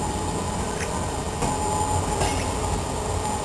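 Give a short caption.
Train running, with a steady high wheel squeal over a low rumble.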